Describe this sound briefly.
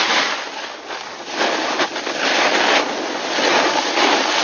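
A snowboard sliding and carving down a groomed piste.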